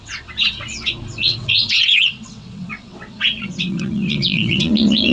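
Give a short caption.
Many small songbirds chirping and trilling over one another.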